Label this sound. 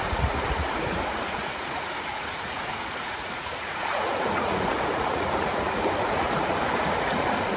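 river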